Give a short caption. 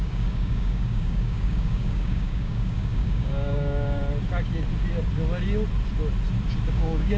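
Steady low drone of cockpit noise in a glider in flight.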